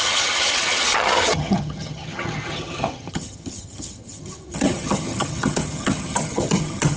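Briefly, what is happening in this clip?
Hands working bread dough: a soft rustle of kneading.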